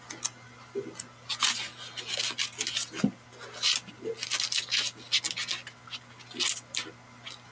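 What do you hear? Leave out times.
Thin Bible pages being turned by hand: an irregular scatter of short paper flicks and crinkles, a few louder than the rest, over a faint steady hum.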